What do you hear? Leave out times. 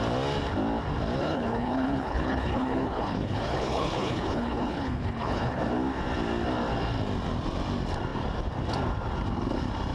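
Motocross dirt bike engine heard from on the bike, revving up and dropping back over and over as the rider accelerates, shifts and rolls off around the track.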